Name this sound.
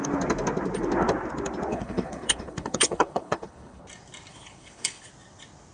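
hammer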